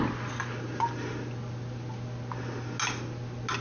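A few light clicks and clinks of a metal utensil against glass measuring cups as thick melted candy wafers are poured and scraped, the loudest about three seconds in, over a faint steady hum.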